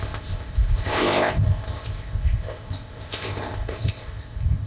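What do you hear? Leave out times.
Rustling and swishing of a motorcycle jacket's fabric being handled as its inner lining is pulled out.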